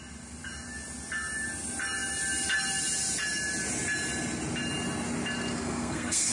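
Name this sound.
locomotive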